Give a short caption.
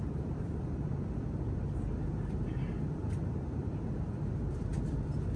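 Airbus A330 airliner cabin noise in flight: a steady, unbroken low rumble of engines and airflow, with a few faint clicks over it.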